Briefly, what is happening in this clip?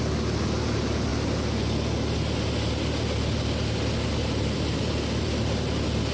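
1957 Cessna 182's six-cylinder Continental O-470 engine and propeller droning steadily in cruise flight, heard from inside the cabin with a constant rush of air noise.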